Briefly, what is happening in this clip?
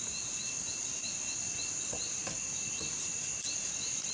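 Insects droning steadily in one high continuous tone.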